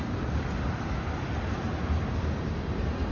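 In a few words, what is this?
freight train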